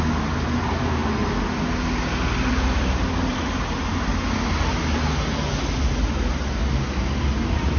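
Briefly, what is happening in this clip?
City street traffic.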